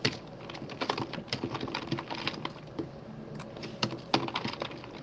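Typing on a computer keyboard: irregular runs of key clicks separated by short pauses.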